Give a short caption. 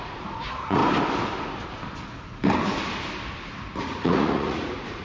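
Tennis rally on a clay court.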